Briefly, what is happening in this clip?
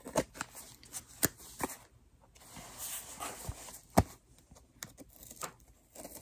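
Heavy-duty packing tape being picked at and torn from a cardboard shipping box, in short irregular rips and scratches with a few sharp knocks.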